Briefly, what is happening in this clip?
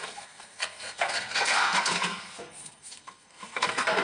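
Thin sheet-metal exhaust manifold heat shield clanking and scraping against the engine and frame as it is worked loose by hand, in several bursts of metallic rattling.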